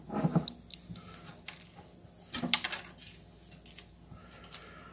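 A cloth wiping a wet tabletop: two main rubbing strokes, about half a second in and again near three seconds, with scattered light clicks and knocks.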